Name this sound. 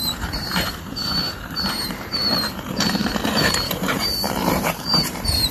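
dog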